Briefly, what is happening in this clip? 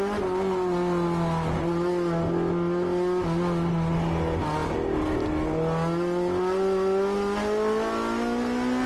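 Race car engine, likely the Honda Civic EG6's B18C four-cylinder, running hard.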